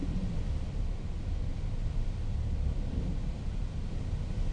Soundscapes > Other
Foghorn sounding in the middle of the North Sea. Recorded from the rear of the ship, foghorn at the front.